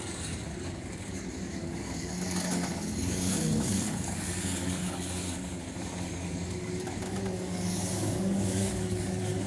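Freight train boxcars rolling past close by: a steady rumble of steel wheels on rail, with a low hum that swells and fades.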